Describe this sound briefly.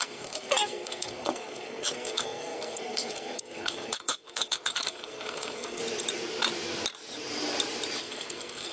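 Hand socket ratchet and steel tools clicking and clinking on the casing bolts of a Peugeot BE4 gearbox as they are undone: irregular sharp metallic clicks, in close runs at times.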